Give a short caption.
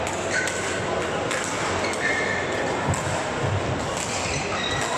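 Badminton hall ambience with several games at once: sharp racket hits on shuttlecocks, irregular and overlapping, over background voices of players and spectators, all echoing in the large hall.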